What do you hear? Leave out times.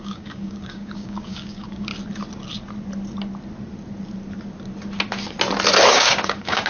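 Close-up chewing and biting of paper, with small scattered crunches and clicks over a steady low hum.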